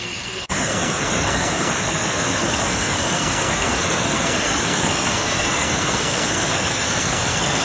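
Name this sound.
waterfall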